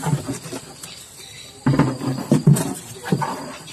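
A freshly caught lembat catfish flapping inside a plastic jerry can: a few bumps and slaps in two short bouts, the second and louder one after about two seconds.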